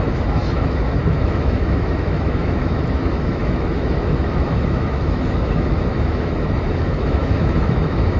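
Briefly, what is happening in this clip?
Steady rumble and rail noise inside a passenger train coach running at speed.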